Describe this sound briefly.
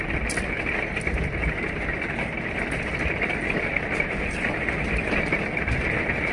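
Steady background hum and hiss of room noise.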